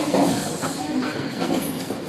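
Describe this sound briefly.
Voices calling out in a reverberant gym, over the shuffling footsteps of boxers shadowboxing on a tiled floor.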